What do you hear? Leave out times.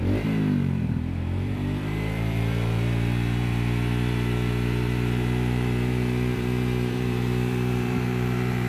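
Yamaha Jupiter MX single-cylinder four-stroke engine running through its stock muffler, which has been gutted, and a stainless steel header pipe.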